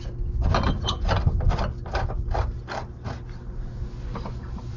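Hand ratchet wrench clicking in quick strokes, about three a second, while a suspension bolt is run in. The clicking is strongest in the first half and thins out near the end.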